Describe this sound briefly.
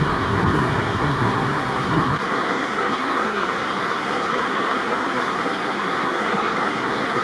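Spring-fed mountain stream running down a hillside, a steady rush of water.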